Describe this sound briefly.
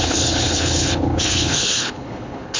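Airbrush spraying in several bursts of hiss with short pauses between trigger pulls.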